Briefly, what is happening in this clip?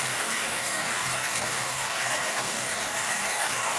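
Hornby OO gauge model train running around a loop of track: a steady whir from the locomotive's small electric motor and the wheels on the rails.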